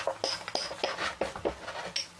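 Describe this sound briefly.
A thin rolling pin rolling baklava dough into a sheet on a starch-dusted wooden board.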